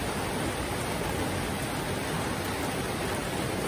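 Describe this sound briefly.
Heavy rain falling in a steady, dense hiss.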